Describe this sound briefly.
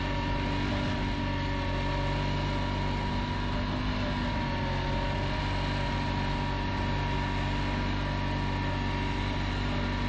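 Honda 3813 riding mower's engine running steadily under a steady high whine while the tractor drives.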